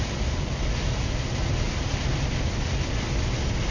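Inside a big truck's cab on the highway in heavy rain: a steady low rumble of engine and road with an even hiss of rain and wet tyres.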